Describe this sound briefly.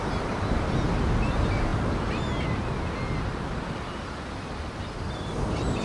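Storm surf on a large lake.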